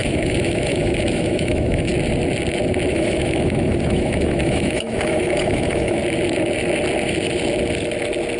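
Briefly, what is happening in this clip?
Steady rumbling noise of a bicycle rolling fast over a rough dirt trail, the frame's rattle carried through a handlebar-mounted camera.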